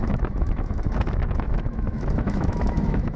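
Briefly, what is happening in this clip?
Wind buffeting the microphone on board a moving roller coaster, over the steady rattle and clatter of the train's wheels on its steel track.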